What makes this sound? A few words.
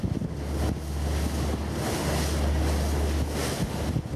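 wind noise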